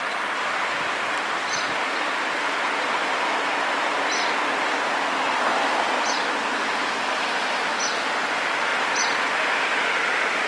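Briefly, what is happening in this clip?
Steady outdoor background noise at a closed railway level crossing.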